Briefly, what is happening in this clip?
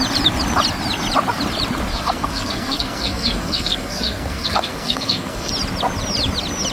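A brood of chicks peeping continuously.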